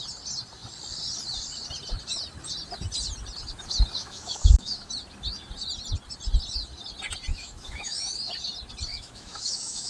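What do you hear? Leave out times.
A chorus of small songbirds chirping and twittering.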